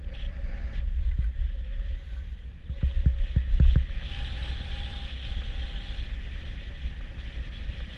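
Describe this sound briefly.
Wind buffeting an action camera's microphone while skiing down a groomed run.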